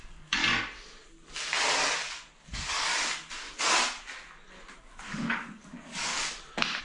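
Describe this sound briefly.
Metal tools scraping and clinking against hard surfaces in a run of irregular strokes.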